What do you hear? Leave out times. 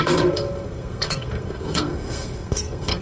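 Steel wheelbarrow parts clinking and knocking together as the leg assembly is fitted onto the steel tray: a few sharp metallic clinks.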